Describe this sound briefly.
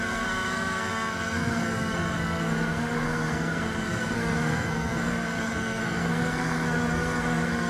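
RC Logger Xtreme quadcopter's motors and propellers whirring in flight, the pitch wavering as the throttle changes.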